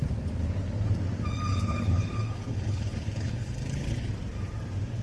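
Low engine rumble of a motor vehicle passing close by on a city street. About a second in, a brief high tone with overtones is held for about a second.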